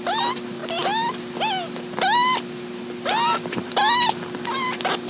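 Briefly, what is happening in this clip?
Three-week-old kittens mewing.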